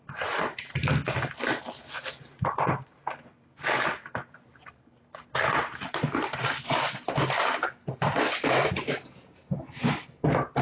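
Trading card packs being torn open and their wrappers crinkled and handled, in irregular bursts of tearing and rustling with a lull about three seconds in.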